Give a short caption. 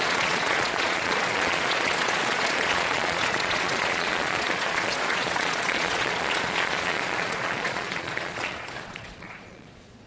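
Concert audience applauding.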